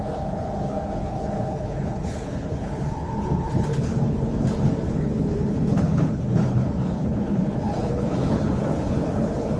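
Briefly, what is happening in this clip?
Interior of a Kawasaki Heavy Industries C151 metro train pulling away from a station and running along the elevated track: steady rumbling wheel and track noise with electrical whining tones from the traction equipment that shift pitch in steps. The noise grows a little louder late on.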